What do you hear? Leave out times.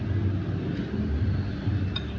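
A metal spoon stirring thin glutinous-rice-flour batter in a ceramic bowl, soft and wet, over a steady low rumble.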